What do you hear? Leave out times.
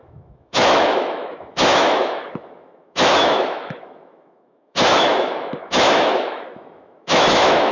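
Semi-automatic AR-15 rifle (Aero Precision M4E1 with a 16-inch .223 Wylde barrel) fired at a steady, unhurried pace.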